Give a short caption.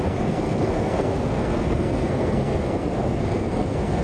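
Short-track stock car's engine running hard at racing speed, heard from an onboard camera on the car under heavy wind and road noise.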